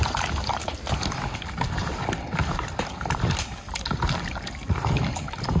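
Raw chicken wings being mixed by gloved hands in a thick tomato-and-mayonnaise marinade: irregular wet squelches, slaps and squishes of meat and sauce.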